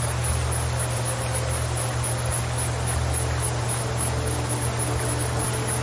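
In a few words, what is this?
cricket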